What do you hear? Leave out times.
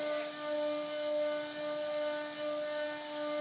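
CNC router spindle whining steadily at one pitch as its bit carves a relief pattern into a wooden door panel, with a hiss of cutting.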